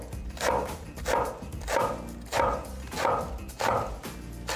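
Chinese cleaver slicing napa cabbage into half-inch strips on a wooden cutting board. The chops come at an even pace, about eight of them, one every two-thirds of a second, each a short knock of the blade through the leaves onto the board.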